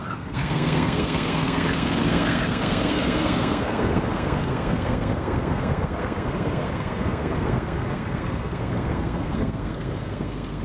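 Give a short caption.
Muscle car's V8 engine accelerating and running at speed under heavy wind and road noise, heard from a camera mounted low on the car's side.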